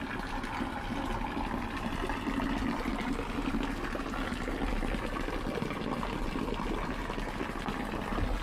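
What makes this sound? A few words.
fountain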